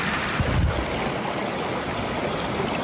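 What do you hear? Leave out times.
Small rocky woodland creek running, a steady rush of water.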